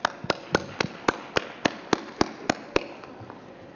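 One person clapping close to a table microphone, about a dozen claps at an even four a second, stopping about three seconds in.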